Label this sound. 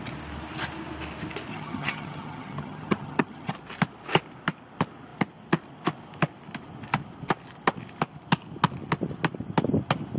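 roofing torch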